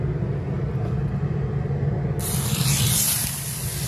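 Rolled skirt-steak pinwheels going into hot oil in a cast-iron skillet: a sudden sizzle starts about two and a half seconds in as the meat hits the pan, over a steady low rumble.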